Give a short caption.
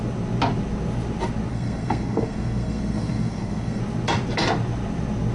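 A kitchen knife knocking on a cutting board a handful of times, irregularly, as cooked pork is cut into small pieces.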